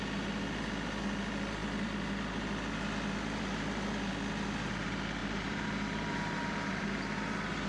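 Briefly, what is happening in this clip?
John Deere 3038E compact tractor's three-cylinder diesel engine running steadily.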